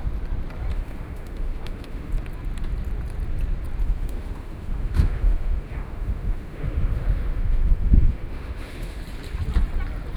普天宮, Fangyuan Township - in front of the temple
In the square in front of the temple, Tourists and vendors, Traffic Sound, Zoom H4n+ Soundman OKM II, Best with Headphone( SoundMap20140105- 3 )
Fangyuan Township, 芳漢路芳二段161巷100號, January 2014